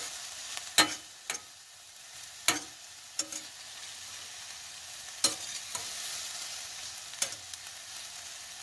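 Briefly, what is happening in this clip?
Diced vegetables frying in a stainless steel skillet with a steady sizzle, while a metal spatula scrapes and clinks against the pan as they are stirred.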